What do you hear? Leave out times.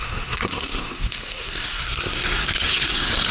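Spring water piped from a mountain source pouring from an outdoor tap and splashing onto the soil and dead leaves below, a steady running hiss that swells now and then.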